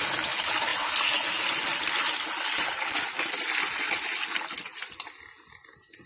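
Liquid brine poured in a steady gushing stream onto a raw turkey breast inside a plastic brining bag. The pour tapers off about two thirds of the way through and stops near the end.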